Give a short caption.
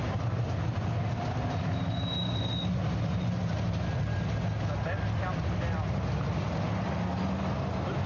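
Engines of a pack of winged dirt-track modified race cars running around the speedway: a continuous loud drone whose pitch rises and falls as the cars accelerate out of the turns and pass.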